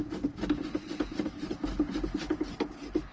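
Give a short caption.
Small clicks, knocks and scratching of a screwdriver and plastic parts as the cover goes back on a backhoe's pilot control pedestal.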